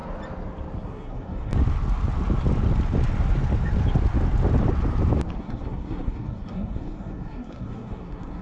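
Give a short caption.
Wind buffeting the microphone of a camera on a moving bicycle, a steady rumbling noise.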